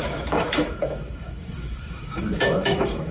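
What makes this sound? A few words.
tools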